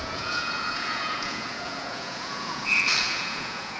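Steady hubbub of an indoor ice rink during play. About three seconds in, a referee's whistle sounds once as a steady shrill tone for about a second, calling a stop in play that goes against the team with the puck.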